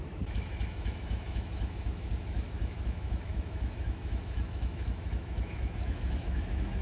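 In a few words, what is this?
diesel locomotive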